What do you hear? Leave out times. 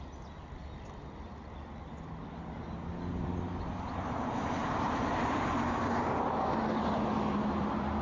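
Steady low rumble of road traffic.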